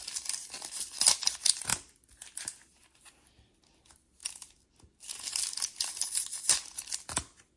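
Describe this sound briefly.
Basketball card pack wrappers tearing and crinkling as packs are opened, in repeated short bouts with pauses between. Sharp taps or clicks come in between.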